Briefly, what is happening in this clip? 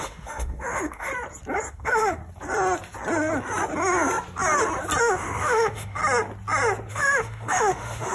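Young bottle-fed puppies whimpering and squealing.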